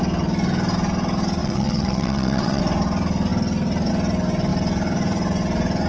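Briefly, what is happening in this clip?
Engine of a motorized outrigger boat (bangka) running steadily at an even speed.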